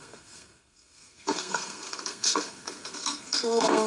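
Clicks and taps of a clear plastic loom and its hook being handled on a wooden table. A quiet first second and a half, then a quick run of sharp clicks, with a short voiced sound near the end.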